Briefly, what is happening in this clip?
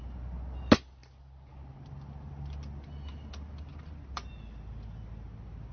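A single shot from a .22 calibre FX Crown MKII PCP air rifle.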